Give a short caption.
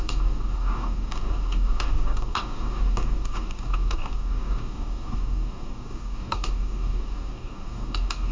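Clicks of a computer mouse and keyboard while someone works in CAD software. The clicks are scattered and irregular, some in quick pairs, over a low steady hum.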